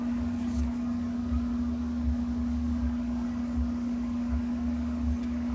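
A steady machine hum holding one even pitch without change, over an uneven low rumble.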